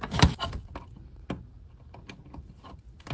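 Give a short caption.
Small scattered clicks and taps of a screwdriver and wires worked in the plastic screw-terminal block of a boiler's circuit board.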